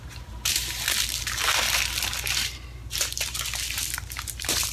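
Small plastic bags of diamond painting drills crinkling as they are handled in a large zip-lock bag, in bursts, with one sharp click near the end.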